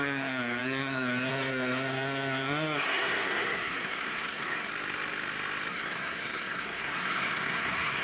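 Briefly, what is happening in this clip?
Two-stroke chainsaw engine powering a homemade cable winch, running hard under load with its pitch wavering up and down.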